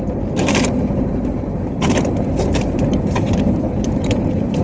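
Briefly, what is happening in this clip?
Steady running rumble of a moving passenger train heard from inside the coach, with occasional crinkles and crackles of a plastic snack packet being torn open and handled.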